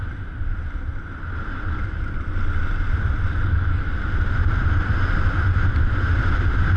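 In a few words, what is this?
skiing wind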